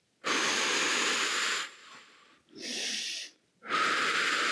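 A woman breathing hard, catching her breath after a strenuous exercise: three deep breaths, the first and last loud and long, a softer one between.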